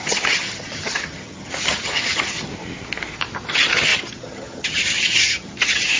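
Sheets of graph paper rustling and sliding as they are handled and laid over one another, in several short bursts with a few light ticks.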